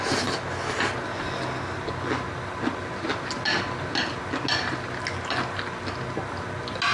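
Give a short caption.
Chopsticks clicking and scraping against a plate while picking up fried noodles: a scattering of light, irregular clicks.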